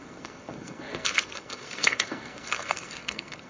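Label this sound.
paper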